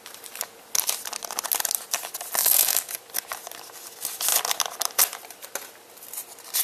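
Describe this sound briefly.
A foil trading-card booster pack wrapper crinkling as it is handled and torn open.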